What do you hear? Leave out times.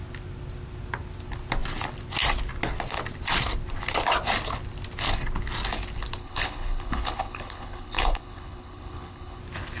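Thick blue slime being stretched and squeezed, giving crackling clicks and sharp pops in two bursts.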